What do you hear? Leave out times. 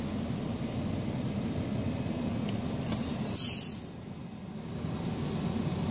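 Scania R370 truck's diesel engine idling steadily, heard from inside the cab.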